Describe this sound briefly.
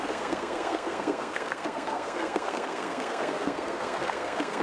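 Shallow river running fast over rocks, a steady rush of water, with hands splashing as they scrub beef intestine and tripe in the current.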